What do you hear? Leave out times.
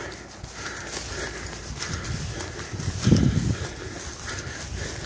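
Wind buffeting the microphone, a steady low rumble, with a walker's footsteps through tall meadow grass heard as scattered soft thumps.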